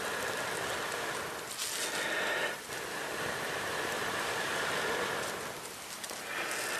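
Long, hissing blows of breath into a dry-grass tinder bundle around a glowing ember, with short pauses between breaths while the ember is coaxed towards flame.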